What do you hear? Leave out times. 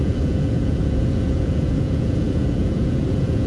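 Steady cabin drone of a Boeing 737-700 in climb after takeoff, heard from a window seat over the wing: its CFM56-7B turbofan engines and the rushing air, with a constant tone running through it.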